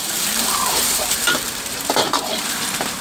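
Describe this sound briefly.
Egg and green peppers sizzling in a hot wok, with a metal ladle stirring and clinking sharply against the wok a few times.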